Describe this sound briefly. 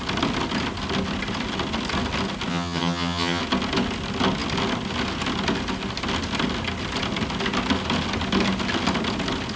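Moderate summer rain falling on a roof window: a steady, dense patter of drops on the glass, with no thunder.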